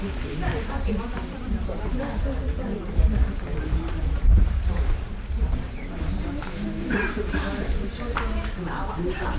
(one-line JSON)
{"title": "dry landscape garden, Kodai-ji, Kyoto - graveled ocean", "date": "2014-11-09 13:27:00", "description": "gardens sonority, veranda\nwhite and violet parasols\nhundred of them\nstacked into rain grayish gravel ocean\nnovember, time to take longer path", "latitude": "35.00", "longitude": "135.78", "altitude": "71", "timezone": "Asia/Tokyo"}